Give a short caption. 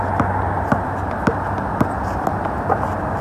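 A basketball bouncing on a hard outdoor court as it is dribbled.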